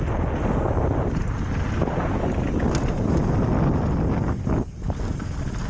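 Wind buffeting an action camera's microphone as a mountain bike descends a downhill trail, a loud steady rush with scattered short knocks. The rush briefly drops away about four and a half seconds in.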